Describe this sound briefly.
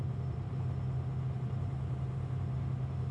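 Combine harvester's diesel engine running steadily, a low, even drone with no change in speed.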